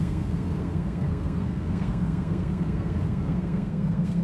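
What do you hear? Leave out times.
Steady low rumble of street ambience.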